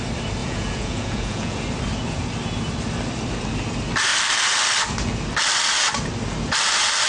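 Ryobi chainsaw with a 10-inch bar running with a steady low hum, then about four seconds in the chain is run up in three short bursts, each a loud whirring hiss under a second long, the third still going at the end.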